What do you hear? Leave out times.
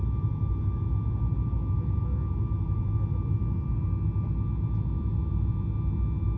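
Steady jet engine noise heard inside the cabin of a Boeing 737-8 Max with CFM LEAP-1B engines: a loud, even low rumble with a steady whine over it.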